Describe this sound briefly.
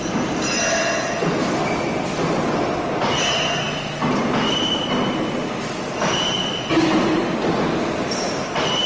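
Concrete pole spinning machine running: steel pole moulds rolling on steel support wheels. A loud, continuous rumble and rattle.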